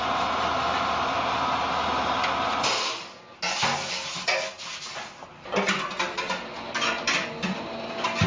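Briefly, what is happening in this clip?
Commercial noodle-dough machine running with a steady motor hum as it works crumbly dough and rolls it into a sheet.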